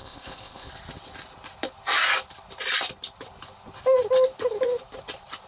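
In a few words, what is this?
scrubbing brush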